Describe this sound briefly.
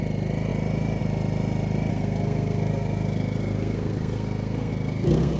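Portable generator starting up.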